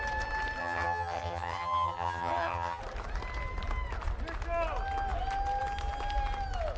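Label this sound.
singing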